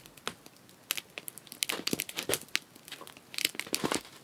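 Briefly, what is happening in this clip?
Raindrops hitting a tarp: an irregular patter of sharp ticks.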